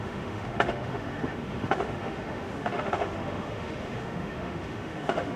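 Marching band drumline keeping time as the band marches, a sharp tap or click roughly once a second, over a steady background of crowd and outdoor noise.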